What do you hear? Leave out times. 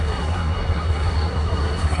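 Diesel-electric freight locomotives standing at idle: a steady low rumble with several steady high whining tones over it, and wind buffeting the microphone.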